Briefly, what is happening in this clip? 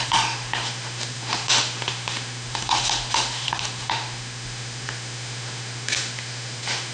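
Crisp deep-fried lobster bites handled and set down on a wooden board: scattered sharp crackles and crunches of the crispy coating.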